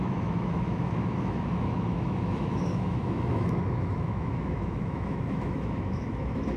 Soundscapes > Urban
keiosen to chofu st. 2
it`s a moment when train departing in chofu station in tokyo. keiosen.
1min, chofueki, keiosen, subway, tokyo, train, tube